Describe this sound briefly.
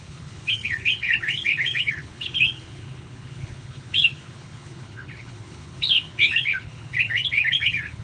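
Caged red-whiskered bulbuls singing.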